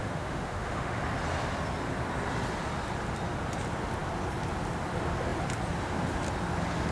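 Steady rumble of road traffic, with a few faint clicks.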